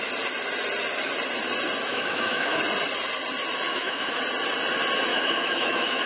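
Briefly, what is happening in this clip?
Stand-mounted electric diamond core drill boring wet into a concrete road slab, its motor and bit running steadily with a high-pitched grinding whine.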